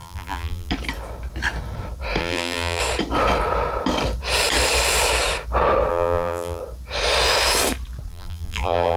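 A man breathing hard through his mouth, about five long, breathy puffs of air with short pauses between. He is reacting to the burning heat of very spicy fire noodles.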